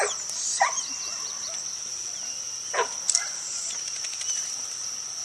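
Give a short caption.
A dog barking: about five short, single barks, irregularly spaced.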